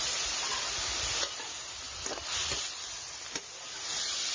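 Chopped banana stem and prawns sizzling in oil in a metal kadai while a metal spatula stirs them, with a few sharp scrapes and knocks of the spatula against the pan in the middle.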